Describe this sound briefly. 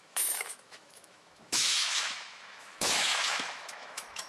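Four rifle shots at uneven gaps.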